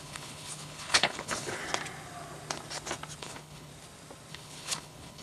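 Paper pages of a LEGO instruction booklet being flipped, rustling, with a few light ticks and clicks over a faint steady low hum.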